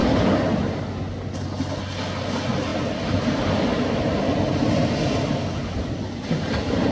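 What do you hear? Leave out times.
Small ocean waves washing ashore.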